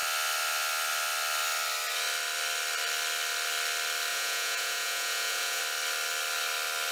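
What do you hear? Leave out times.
Metal lathe running, its spinning chuck and workpiece under a shop-made radius-turning tool, a loud steady machine whine made of many tones.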